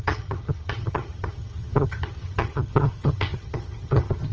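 Chalk writing on a blackboard: faint, quick, irregular taps and scrapes of the chalk stick against the board.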